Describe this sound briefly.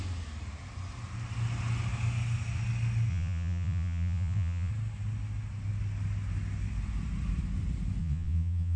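Freshly rebuilt 8.1-litre Vortec 8100 V8 running in a Chevrolet C60 truck.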